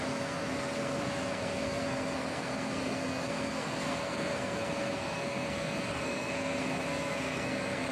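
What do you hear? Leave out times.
Steady din of construction-site machinery.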